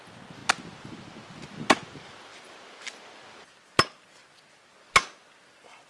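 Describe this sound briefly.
Blade chopping raw chicken on a wooden tree-stump chopping block.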